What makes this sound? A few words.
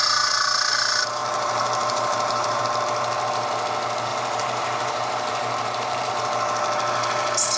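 power tool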